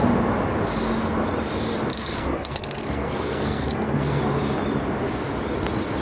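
Aerosol spray-paint can hissing in short bursts, roughly one a second, each cutting off sharply, over a steady low rumble.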